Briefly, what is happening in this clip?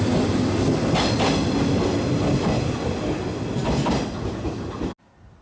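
A 115-series electric train pulling out and gathering speed.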